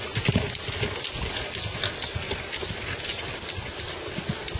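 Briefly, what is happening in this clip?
Hoofbeats of a ridden horse cantering on sand, a running series of soft, irregular thuds.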